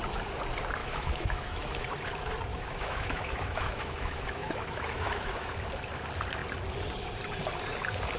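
Small waves lapping and splashing in shallow lake water, over a steady low rumble with a faint steady hum underneath.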